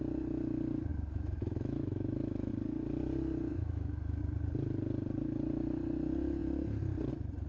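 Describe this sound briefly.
Yamaha TT-R230 trail bike's air-cooled four-stroke single-cylinder engine under way.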